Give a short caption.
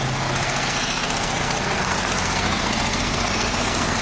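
Several diesel freight locomotives running together, their engines working hard as they pass close by, a steady deep engine drone with broad mechanical and rolling noise over it.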